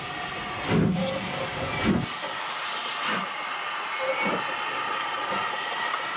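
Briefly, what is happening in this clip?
SR U class 2-6-0 steam locomotive getting away slowly: a loud steady hiss of steam from its open cylinder drain cocks.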